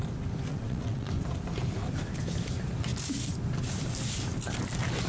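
Paper and card being handled on a tabletop: light rustles, scrapes and a few small clicks, busiest a little past halfway, over a low steady room hum.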